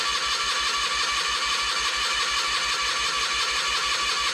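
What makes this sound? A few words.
garden tractor engine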